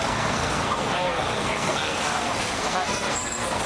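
Busy city street ambience: steady traffic noise from passing cars and taxis mixed with the overlapping chatter of a crowd, with a few brief high squeaks about three seconds in.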